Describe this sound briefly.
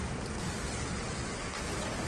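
Beef burger patty sizzling on a hot grill grate.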